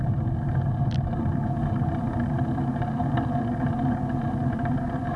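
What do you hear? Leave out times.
Riding noise picked up by a bicycle-mounted action camera.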